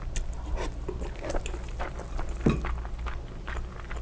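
Close-up eating sounds: wet chewing of a mouthful of rice with soy-marinated raw crab, with scattered small clicks and scrapes of a spoon and crab shell being handled. The sharpest click comes near the end.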